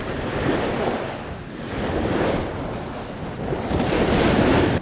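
Small surf breaking and washing up on a sandy beach, swelling and easing with each wave.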